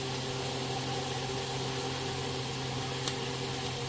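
Steady hum and hiss of a small motor-driven fan running, with one light click about three seconds in.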